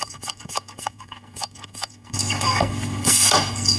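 High-pressure PCP hand pump being worked to charge a Benjamin Bulldog .357 air rifle: fast, evenly spaced clicks of the pump strokes, about six half a second in fast-forward, then, at normal speed, one heavier stroke with a rush of hissing air about three seconds in.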